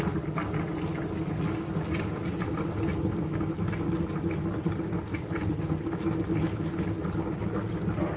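Pot of smoked pork ribs boiling steadily on a stovetop, a continuous bubbling with a steady low hum beneath it.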